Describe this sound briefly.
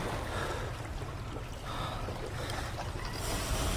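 Small waves lapping and splashing against jetty rocks, with wind rumbling on the microphone.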